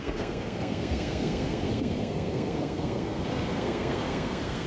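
Ocean surf breaking and washing up the beach, a steady rushing wash, with wind buffeting the microphone.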